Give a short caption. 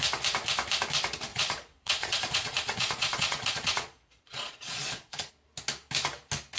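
Remington Portable manual typewriter being typed on.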